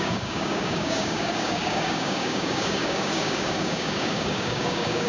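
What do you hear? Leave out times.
A New York City Subway R188 train pulling into an underground station: a loud, steady rumble of wheels on rail as the cars run past.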